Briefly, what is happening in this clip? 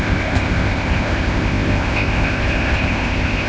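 Class 50 diesel-electric locomotive's English Electric V16 engine idling steadily, with a deep, even rumble.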